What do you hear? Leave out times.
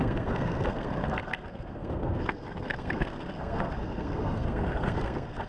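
Wind buffeting the microphone as a mountain bike rolls fast down a dirt trail, with tyre noise and scattered knocks and rattles from the bike over bumps.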